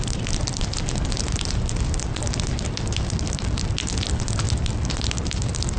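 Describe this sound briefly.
Rain falling, with many sharp, close drop spatters over a steady hiss.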